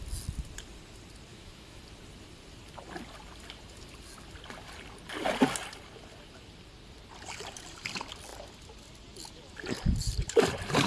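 A hooked carp splashing at the water's surface while being played in: one short splash about five and a half seconds in, and a longer run of irregular splashing near the end.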